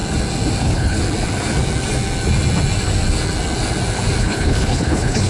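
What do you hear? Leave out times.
Steady low rumble and hiss of wind buffeting the microphone and sea water moving around a boat's hull.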